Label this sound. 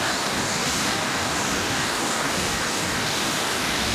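model glider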